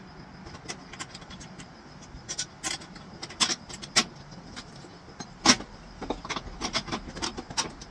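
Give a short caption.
Irregular metallic clinks, clicks and rattles of hand tools and hardware as parts are handled and fitted at a winch control box behind a truck's front bumper, coming in short clusters.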